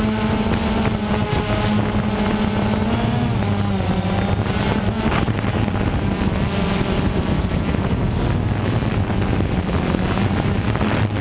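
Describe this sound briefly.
DJI Phantom 2 quadcopter's electric motors and propellers buzzing in flight, heard from the GoPro mounted on the drone itself. The buzz is steady, its pitch shifting up and down now and then as the motors speed up and slow down.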